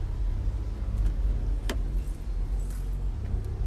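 A steady low rumble, with a single sharp click about two seconds in as a car's driver door is unlatched and opened, and faint light rattling.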